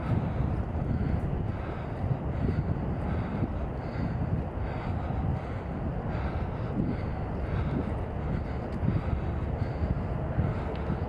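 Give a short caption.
Riding a mountain bike on a paved trail, heard from a helmet-mounted camera: a steady rush of wind over the microphone with tyre rumble and light rattling from the bike.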